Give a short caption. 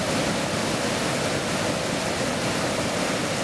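River water pouring over a rock ledge in a low waterfall, a steady, loud rush of whitewater with no change throughout.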